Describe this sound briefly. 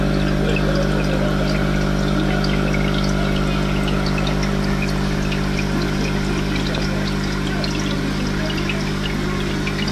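Aquarium water trickling and splashing with many tiny pops, over a steady electric hum from the tank's pump.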